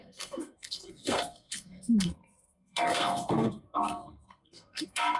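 A metal utensil scraping and clinking against a wok as fried flat rice noodles are tossed and picked through, in irregular strokes, some with a short metallic ring.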